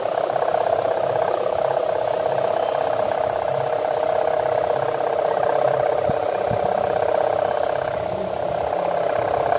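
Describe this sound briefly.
Sendaren, the humming bow on a 4-metre gapangan kite, droning steadily in the wind aloft: one continuous buzzing tone that swells and eases a little in loudness.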